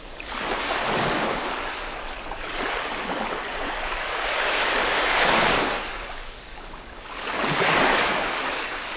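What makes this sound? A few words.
ocean waves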